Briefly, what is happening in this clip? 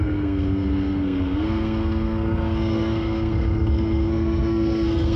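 1997 Tigershark personal watercraft's two-stroke engine running under way.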